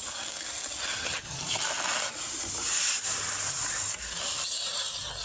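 Stir-frying in a wok: a wooden spatula scrapes and tosses chopped scallion, garlic and shredded potato through hot oil with a steady sizzle. There is one sharp click near the end.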